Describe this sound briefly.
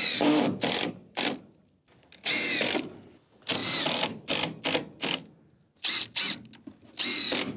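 Cordless drill driving screws into the wooden nesting box in about a dozen short runs, each rising and falling in pitch.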